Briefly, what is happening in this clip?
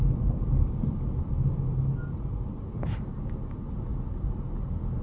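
Car driving on a city street, heard from inside the cabin: a steady low rumble of engine and tyres on the road.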